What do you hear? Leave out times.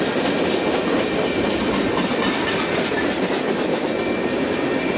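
Freight train of tank cars rolling past close by: a steady rumble and clatter of steel wheels on the rails.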